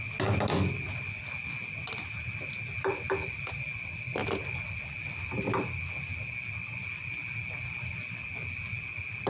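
Hands handling hard plastic washing-machine parts: a cluster of knocks about half a second in, then scattered light clicks and taps. A steady high-pitched tone sits behind them.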